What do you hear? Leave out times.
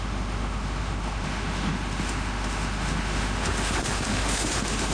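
Hoofbeats of a mare and her newborn foal running across a grass paddock.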